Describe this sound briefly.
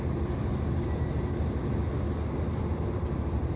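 Inside an Irish Rail 2800 class diesel railcar on the move: a steady low rumble of the underfloor engine and the wheels on the track.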